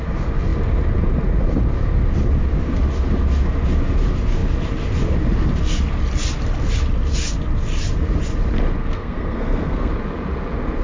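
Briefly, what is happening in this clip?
Street noise heard from a moving bicycle: a steady low rumble with passing traffic.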